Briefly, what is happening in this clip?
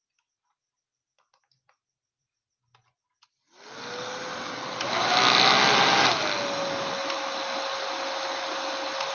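National hand-held hair dryer switched on and run in three spells.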